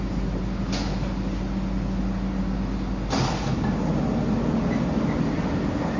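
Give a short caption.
Interior of a Kawasaki–CRRC Sifang C151C MRT train braking to a stop at a station.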